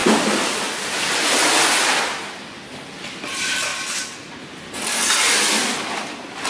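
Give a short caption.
Irregular metallic knocks and clanks of workshop work, coming and going in loud patches.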